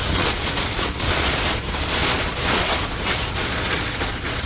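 Thin plastic bag crinkling and rustling as hands unwrap it, with a few sharper crackles.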